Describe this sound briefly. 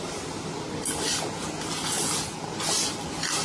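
A hand rubbing and tossing dry ground spice masala for mango pickle in a stainless steel bowl: soft rustling of the powder, with a few brief scrapes of fingers against the metal.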